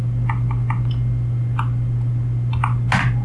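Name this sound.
computer keyboard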